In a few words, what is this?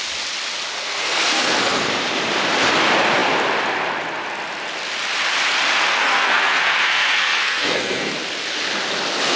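waves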